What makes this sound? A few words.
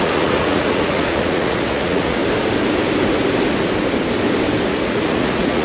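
waterfall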